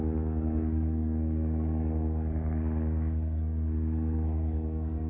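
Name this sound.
diesel locomotive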